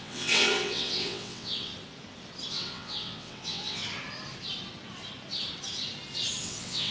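Small birds chirping, short high chirps repeated about once or twice a second.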